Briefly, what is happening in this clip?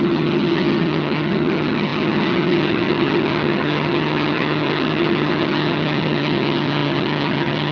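A 7-ply corrugated board production line running.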